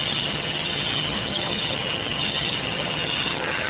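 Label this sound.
insects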